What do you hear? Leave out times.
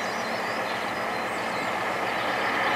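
Diesel locomotive engine running as the train slowly approaches, its steady note growing louder throughout. Birds chirp over it.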